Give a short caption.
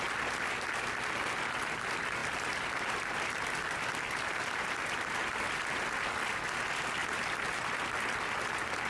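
A large audience applauding: many people clapping together in one long, steady ovation that does not let up.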